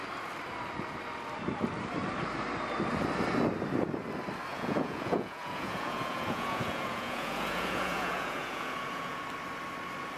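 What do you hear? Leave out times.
Bristol Lodekka FS6G double-decker's Gardner six-cylinder diesel engine pulling away, mixed with the engines of other buses running in the same yard.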